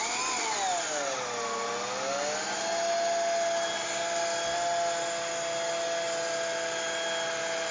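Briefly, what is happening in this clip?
Electric atta kneader's motor running, kneading maida flour into dough. After it switches on.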